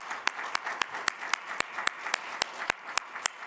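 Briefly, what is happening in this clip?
Applause.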